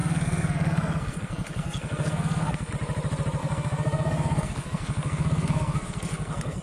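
Hero Glamour's 125 cc single-cylinder four-stroke engine running as the motorcycle pulls away and rides slowly, a rapid even engine beat that swells and eases a few times with the throttle.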